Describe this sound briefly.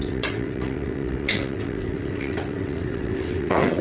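Scattered clinks and scrapes of a spoon against a mixing bowl and baking tin as brownie batter is poured and scraped out.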